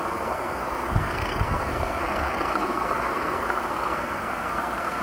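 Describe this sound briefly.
A pair of English Electric Class 37 diesel locomotives, V12 engines running steadily as they approach slowly from a distance, growing a little louder in the later part. Occasional low thumps of wind on the microphone.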